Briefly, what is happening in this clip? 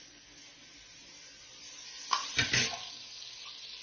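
Water poured by the cupful into a clay pot of chicken curry, in repeated short pours that splash into the liquid.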